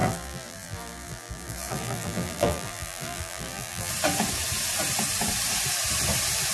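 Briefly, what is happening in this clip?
Marinated chicken breasts frying in an oiled stainless-steel pan.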